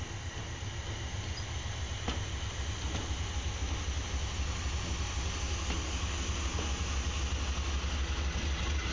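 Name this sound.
train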